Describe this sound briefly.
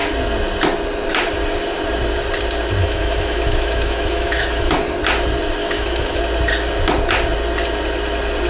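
LaserStar jewelry laser welder firing single pulses, each a sharp click, about ten in all and some in quick pairs, over the machine's steady hum. The pulses are melting the wire-filled repair on a hollow gold earring so it flows together as one piece.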